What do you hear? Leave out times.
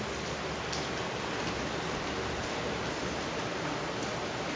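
Steady, even hiss of classroom room noise, with a few faint light taps of chalk writing on a blackboard.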